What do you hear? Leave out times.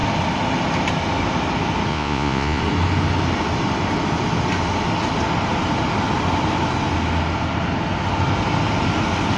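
Rear-loading garbage truck's diesel engine running hard with a steady mechanical whine.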